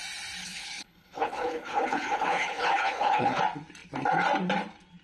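A steady hiss that cuts off abruptly about a second in, followed by a spatula scraping and stirring milk into a flour-and-ghee mixture in a non-stick pan, in uneven strokes for about three and a half seconds.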